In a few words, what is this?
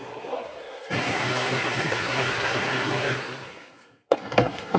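mechanical noise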